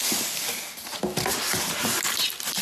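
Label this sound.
cardboard box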